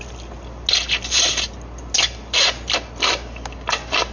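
Siphon-bulb hand pump being squeezed over and over to prime it, each squeeze forcing a short hissing spurt of air and water through the tubing, about two a second from about half a second in.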